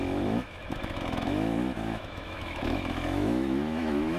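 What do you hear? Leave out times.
Dirt bike engine under load, the revs rising and falling again and again as the throttle is worked.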